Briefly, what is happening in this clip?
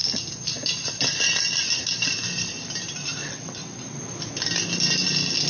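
Insects calling: a thin, steady high tone, with loud, dense buzzing choruses that start and stop several times.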